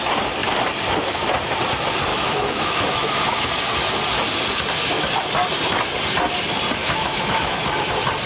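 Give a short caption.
LSWR S15 4-6-0 steam locomotive No. 506 approaching and passing with its train, chuffing and hissing with wheel clatter.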